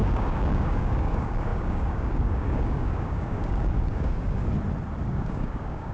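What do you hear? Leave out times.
Wind rushing and buffeting over a moving camera's microphone, with road noise, loud and low.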